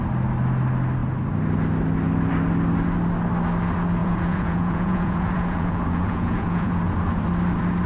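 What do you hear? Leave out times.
Hot-rod roadster's engine running steadily at cruising speed, heard from the outside of the open car with road and wind noise.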